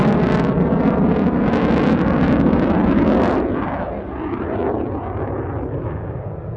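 Jet noise of an F-16 Fighting Falcon flying a display. It is loud with a high hiss until about three seconds in, when the hiss cuts off sharply. The noise then fades with a sweeping whoosh as the jet moves off.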